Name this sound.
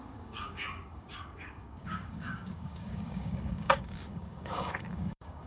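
dog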